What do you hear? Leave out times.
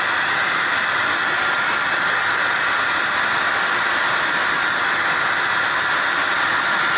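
Hot-air blower running steadily with an even rush of air and a constant motor whine, blowing over the stringy PLA mane of a 3D-printed lion to fluff it out.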